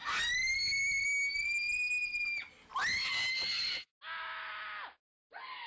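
A man screaming at full voice, four times: two long high-pitched screams, then two shorter ones that drop in pitch at the end.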